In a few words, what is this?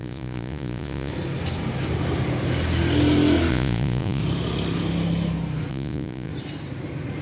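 traffic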